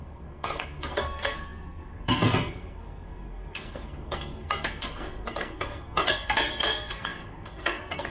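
Small stainless steel bowls and a plastic spoon knocking and scraping against the rim of a stainless steel pot as chopped vegetables are tipped into the water: a run of irregular clinks and scrapes, the loudest knocks about two seconds in and again near the end.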